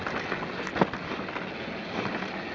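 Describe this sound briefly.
Mountain bike descending a dirt singletrack at speed: steady tyre noise on dirt and gravel, with the bike rattling and clicking over the bumps and wind noise on the handlebar microphone.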